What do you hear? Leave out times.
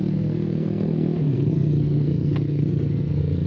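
An engine running steadily and slowly getting louder.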